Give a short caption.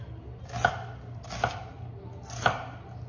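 Chef's knife chopping onion and bell peppers on a thick wooden cutting board.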